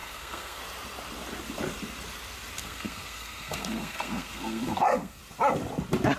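Giant schnauzer puppy barking and yipping in quick short bursts as it paws and splashes in a plastic paddling pool, the barks starting about halfway through and loudest about five seconds in. Underneath, the steady hiss of a garden hose spraying water into the pool.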